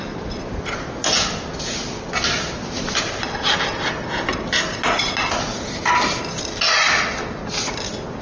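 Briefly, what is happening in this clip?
Steel spoon and tongs scraping and knocking against a kadai and a plate in irregular strokes as dry-roasted vermicelli is scooped out of the pan.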